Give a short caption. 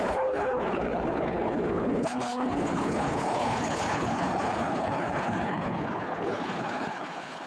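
Heavy diesel trucks passing close by. First a rear-loader garbage truck's engine runs steadily as it goes past and away.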